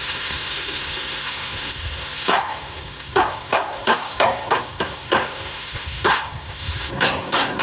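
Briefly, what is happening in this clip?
Cubed pumpkin-seed tofu and onions sizzling on a hot flat-top griddle, with two metal spatulas repeatedly striking and scraping the griddle as they chop and toss the food.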